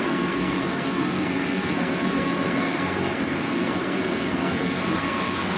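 iCLEBO O5 robot vacuum cleaner running while it cleans: a steady motor and suction-fan hum with a thin constant whine above it.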